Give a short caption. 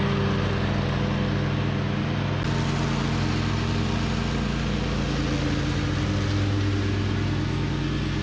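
Engine of an Exmark Radius zero-turn mower running steadily at working speed while it works through fallen leaves.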